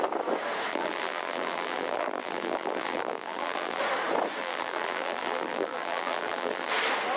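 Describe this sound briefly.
Seawater rushing and splashing as a moving yacht's hull throws up a foaming wave, surging irregularly, with wind buffeting the microphone.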